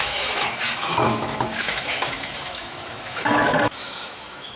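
Metal clinks and knocks of a car wheel and its lug bolts being refitted to the hub, with one louder clank about three and a half seconds in.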